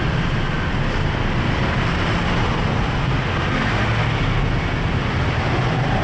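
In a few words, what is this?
traffic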